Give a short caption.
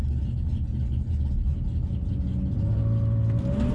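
Ford Taurus SHO's twin-turbo EcoBoost V6, heard from inside the cabin, idling with a steady low rumble while staged.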